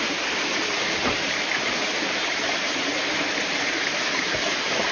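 Steady rushing of a stream running among rocks.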